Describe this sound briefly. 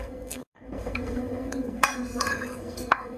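Metal spoon scraping and clinking against a ceramic plate while scooping up biryani, with a few sharp clinks.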